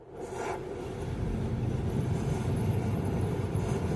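Oxy-fuel cutting torch burning with a steady hiss as it melts away a rusted shock-mount nut to free the broken shock bolt. The hiss rises over the first half second, then holds steady.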